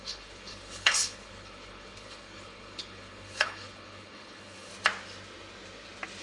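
Kitchen knife slicing through garlic cloves, the blade knocking down onto a wooden cutting board: three sharp knocks a second or two apart, then a fainter one near the end.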